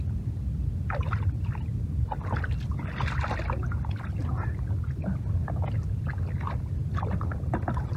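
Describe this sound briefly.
Bare feet and hands working through shallow muddy water.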